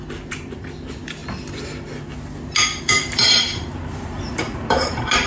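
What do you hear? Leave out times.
Metal fork and spoon clinking and scraping against a ceramic plate while eating, irregular clinks in short clusters with quieter gaps between.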